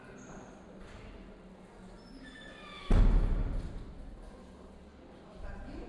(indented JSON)
{
  "title": "Poznan, Sobieskiego housing complex - clinic",
  "date": "2019-09-16 12:58:00",
  "description": "(binaural recording) recorded inside a clinic. patients talking with each other, phone ringing at the reception. crying children as there is a separate department for treating their diseases. doctors leaving their offices, slamming and locking the doors. it's a big empty space with a few benches, thus the specious reverberation. (roland r-07 + luhd PM-01 bins)",
  "latitude": "52.46",
  "longitude": "16.90",
  "altitude": "97",
  "timezone": "Europe/Warsaw"
}